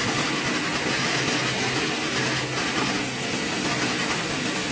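Sawmill machinery running steadily: log carriage chains and band-saw headrig, a continuous mechanical noise with a hissing top.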